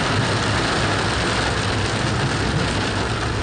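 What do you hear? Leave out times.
Heavy rain mixed with hail pelting a car's roof and windshield, heard from inside the cabin as a dense, steady hiss over the low hum of the car's engine.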